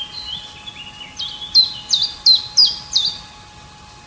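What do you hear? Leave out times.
Small songbirds singing outdoors.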